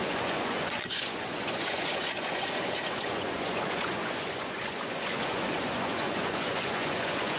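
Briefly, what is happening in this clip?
Fast, wild mountain stream rushing steadily.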